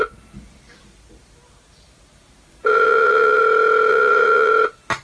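Ringing tone from a rotary telephone prop's off-hook handset: a steady buzzy tone that stops about half a second in and sounds again for about two seconds, the number just dialled ringing through. A short click near the end.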